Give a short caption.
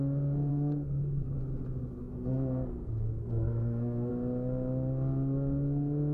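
Citroën Saxo VTS racing car's four-cylinder engine heard from inside the cockpit, accelerating hard up a hillclimb: the note climbs steadily through each gear and drops sharply at the upshifts.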